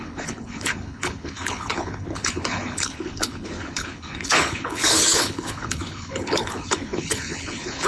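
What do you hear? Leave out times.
Close-up eating sounds: wet chewing and lip-smacking on braised pork and rice, a dense run of small clicks.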